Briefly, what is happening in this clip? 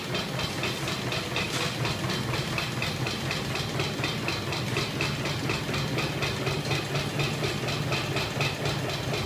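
Homemade magnetic crank engine running steadily, its small 24 V electric motor spinning the crankshaft and flywheel discs. It makes a fast, even mechanical rattle over a steady low hum.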